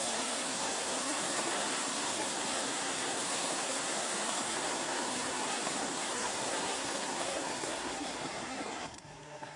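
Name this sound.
rushing water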